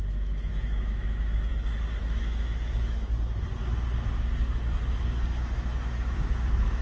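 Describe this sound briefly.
Car driving, heard from inside the cabin: a steady low rumble of engine and tyres on the road.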